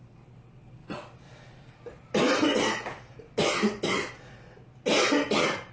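A man coughing hard several times: a faint cough, then three loud bouts of two or three coughs each, about a second and a half apart.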